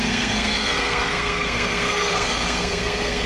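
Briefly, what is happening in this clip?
Radio-controlled scale MD520 helicopter flying, a steady whine over the rotor noise, mixed with the scale turbine sound played by its onboard Aerosound sound module.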